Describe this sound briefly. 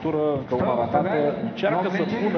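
Voices talking and calling out in the background, quieter than the commentary, with a few sharp clicks.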